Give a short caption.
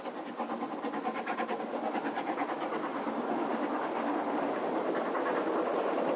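Isle of Man Railway narrow-gauge steam tank locomotive working hard up a steep bank with a heavy train.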